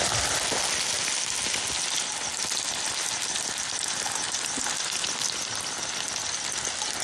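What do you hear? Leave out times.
Sel roti, a ring-shaped rice-flour bread, deep-frying in hot oil: a steady sizzle with small scattered crackles.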